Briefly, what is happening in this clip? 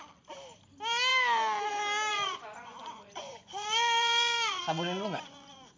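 Infant crying hard.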